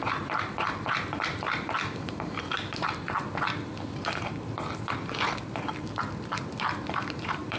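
A spoon stirring thick icing in a small glass bowl, sticky scrapes and clicks against the glass about three to four times a second, mixing in blue food colouring.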